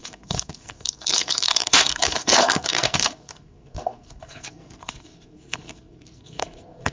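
Foil baseball-card pack wrapper crinkling and tearing as it is opened, in a dense rustle from about one to three seconds in. Scattered light clicks and slides follow as the cards are handled.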